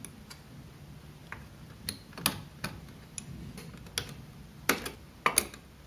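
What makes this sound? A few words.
hand handling parts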